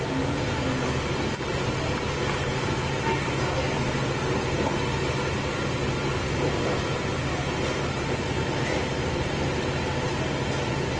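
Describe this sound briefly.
Loud, steady din of factory machinery with a constant low hum underneath, unchanging throughout.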